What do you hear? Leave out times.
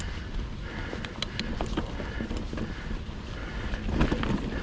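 Mongoose Ledge X1 full-suspension mountain bike ridden over a rough dirt and rock trail: tyres rolling and crunching on the ground, with the chain and frame rattling and clattering over bumps, busiest for a stretch early on. A low rumble of wind on the camera microphone runs underneath.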